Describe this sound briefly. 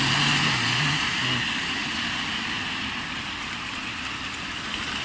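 Heavy rain hissing steadily on a flooded road, with cars swishing through the standing water as they pass, a few times.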